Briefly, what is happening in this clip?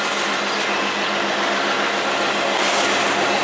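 CN diesel-hauled freight train passing close by.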